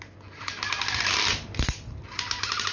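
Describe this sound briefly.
IKEA cordless drill-driver's clutch slipping under its motor, in several short bursts of rapid ratcheting clicks, with a few sharp single knocks between them. The clutch is set to slip very lightly, at low torque.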